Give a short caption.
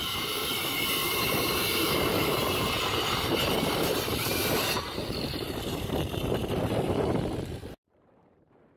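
Electric angle grinder with a thin cut-off disc cutting through a rusty 8-inch-diameter metal pipe, a steady high grinding screech of the disc on the metal, as the pipe is cut lengthwise in half.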